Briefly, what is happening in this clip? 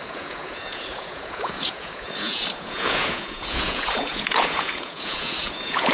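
A hooked trout splashing and thrashing at the surface of a shallow creek as it is played in on a fly rod.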